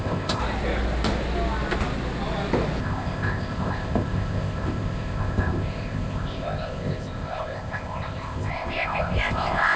金山區大同里, New Taipei City - Walking through the traditional market
Walking through the traditional market
Sony PCM D50+ Soundman OKM II